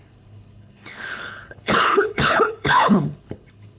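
A woman draws a breath in, then coughs three times in quick succession.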